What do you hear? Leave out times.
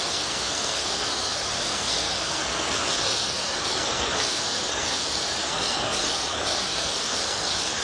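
Steady, loud hiss like static or white noise, spread evenly from low to very high pitch, with no speech over it.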